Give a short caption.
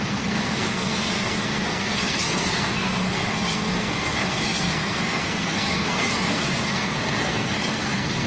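Union Pacific double-stack intermodal freight cars rolling past, a steady noise of steel wheels on the rails.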